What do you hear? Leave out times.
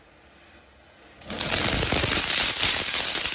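Burning matchsticks crackle softly.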